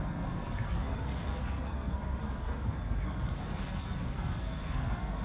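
Steady outdoor background noise: a low rumble under an even hiss, with no clear bird call.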